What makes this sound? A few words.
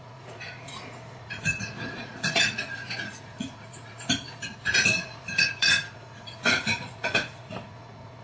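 cutlery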